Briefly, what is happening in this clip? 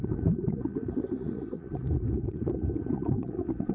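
Scuba diver breathing through a regulator, heard underwater through a camera housing.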